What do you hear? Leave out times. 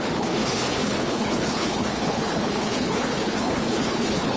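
Steady, loud rushing noise with no distinct events, its weight in a low, unsteady rumble.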